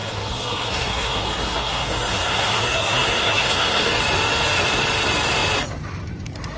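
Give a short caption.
Electric drive motors and gearboxes of Huina RC construction models whining steadily under load.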